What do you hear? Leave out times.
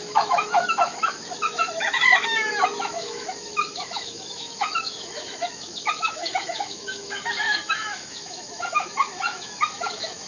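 Bird calls: clusters of short chirps with a few longer rising-and-falling calls, over a steady high insect drone.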